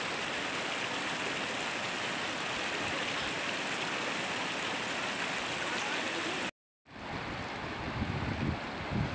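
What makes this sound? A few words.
stream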